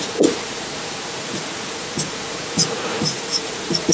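Dry-erase marker writing on a whiteboard: a few faint, short strokes, the clearest about half a second in, with near silence around them.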